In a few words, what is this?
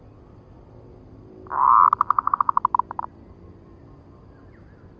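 zebra dove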